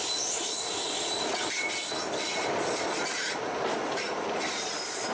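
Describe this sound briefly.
Diesel locomotive hauling a train of passenger coaches, approaching under power and growing steadily louder.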